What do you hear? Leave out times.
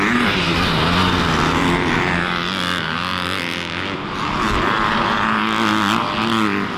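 Motocross bike engines revving, the pitch climbing and dropping over and over with throttle and gear changes.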